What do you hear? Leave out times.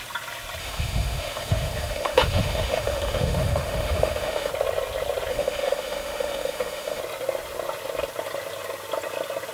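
Gasoline pouring from a plastic gas can into a small Honda engine's fuel tank.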